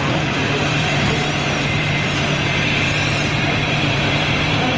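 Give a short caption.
Radio-controlled scale trucks running, their sound modules playing a steady diesel-truck engine drone.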